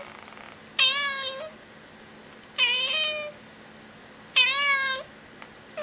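A cat meowing over and over: a short soft mew, then three loud, drawn-out meows about two seconds apart, each rising and then falling in pitch, with another meow starting at the end.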